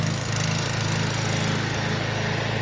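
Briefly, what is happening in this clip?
Briggs & Stratton 725EXi 190cc engine on a string trimmer mower being pull-started.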